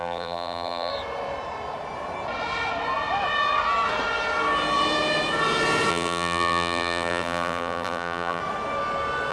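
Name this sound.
siren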